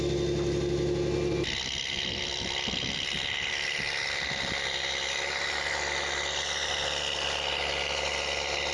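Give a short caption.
Challenger tracked tractor's diesel engine running steadily while pushing and compacting silage.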